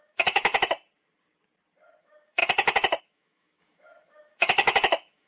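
Tokay gecko calling: three loud calls about two seconds apart, each a half-second rapid train of pulses led by a softer, shorter note.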